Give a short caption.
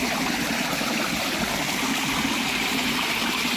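Steady rush of running water, like a stream or fountain.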